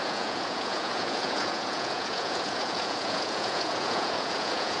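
Heavy downpour with hail setting in: a steady, dense rush of rain with faint scattered ticks of impacts.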